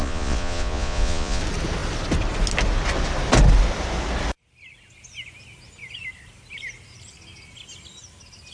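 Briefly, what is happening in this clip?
Car cabin noise while driving, a steady low rumble.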